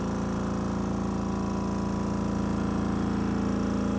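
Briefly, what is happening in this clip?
Stealth 3-gallon, 1 HP oil-free air compressor running steadily as it refills its tank.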